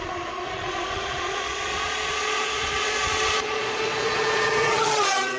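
Cross kart buggy with a 600 snowmobile engine approaching at speed and driving past: the engine note rises slowly and grows louder, then drops sharply in pitch as it passes near the end.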